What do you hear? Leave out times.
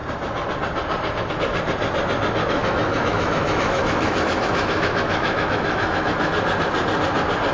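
Reading & Northern 2102, a 4-8-4 steam locomotive, working hard up a grade with a heavy freight train: a rapid, steady chuffing of exhaust beats.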